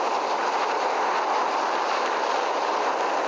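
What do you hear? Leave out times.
A moving train making steady, even running noise on the rails.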